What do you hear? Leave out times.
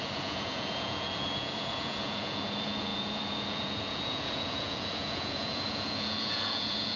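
Class 40 diesel-electric locomotive's English Electric 16-cylinder engine running under power, heard from inside the cab.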